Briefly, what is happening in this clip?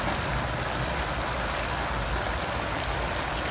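Chicken drumsticks simmering in a pan of bubbling coconut braising sauce: a steady sizzle and bubbling, over a low steady hum.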